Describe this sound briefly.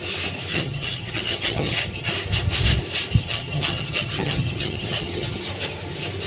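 Fingers pressing and pushing pizza dough out across an oiled round metal baking tray: continual soft rubbing and patting strokes, with a few low thumps.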